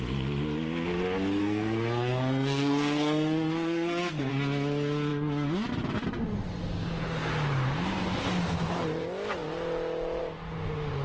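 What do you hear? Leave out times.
Rally cars driven flat out past one after another, including a Peugeot 208 R5 and a BMW E36. Their engines rev up through the gears and drop sharply on lifts and downshifts, and the tyres squeal and skid in places.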